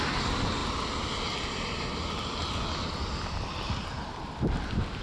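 Steady rushing noise of an e-bike riding through rain on wet pavement: tyres hissing on the wet surface, with a couple of sharp thumps near the end.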